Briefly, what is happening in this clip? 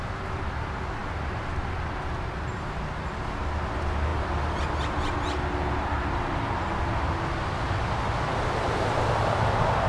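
Steady city ambience: a low, continuous traffic hum.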